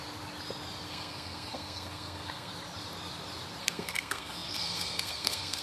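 Room tone: a steady low hum and a high hiss, with a few faint clicks and taps about three and a half seconds in and another near the end.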